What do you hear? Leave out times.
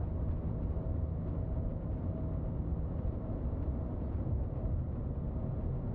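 Cab noise of a coach bus at highway speed: a steady, loud rumble of engine and tyres on the road, with a constant whine running through it.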